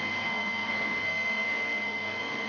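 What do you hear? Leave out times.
Emco Maximat Super 11 metal lathe running steadily with a high whine while its tool turns square bar stock round.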